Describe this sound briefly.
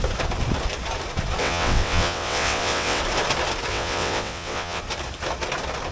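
A dove cooing over a steady background hiss.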